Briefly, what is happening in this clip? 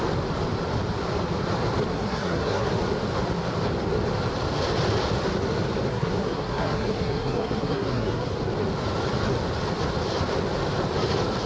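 Steady rush of wind noise on the microphone of a camera mounted on a hang glider in flight, airflow buffeting it with slow swells in loudness.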